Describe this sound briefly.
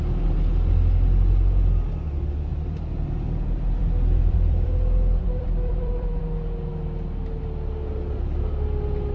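Optare Metrodecker double-decker bus running, heard from inside on the upper deck: a steady low rumble that swells a few times.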